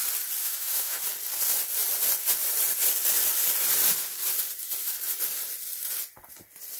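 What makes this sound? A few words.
plastic bag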